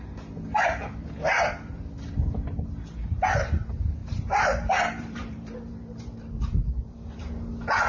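A dog barking: seven short barks in spaced groups, two single barks, then one, then two pairs near the end, over a faint steady hum.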